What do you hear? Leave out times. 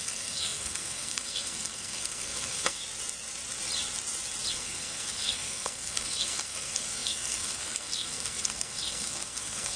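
Chicken pieces sizzling over charcoal on a kettle grill, a steady high hiss.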